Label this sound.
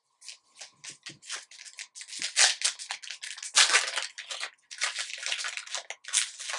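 foil wrapper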